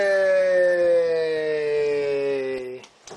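Human voices holding one long drawn-out vocal note that slides slowly down in pitch, a higher voice and a lower one together. The note stops abruptly about two and a half seconds in, and a few faint clicks follow.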